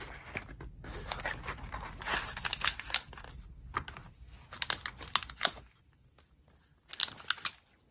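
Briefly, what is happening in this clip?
Hands opening and handling a cardboard ration reheating-kit box and its packaging.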